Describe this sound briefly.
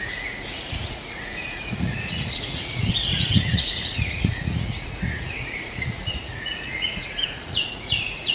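Several songbirds singing and chirping.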